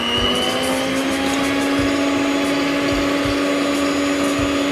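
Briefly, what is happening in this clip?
Electric hand mixer starting up.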